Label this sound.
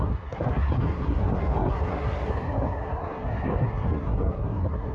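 wind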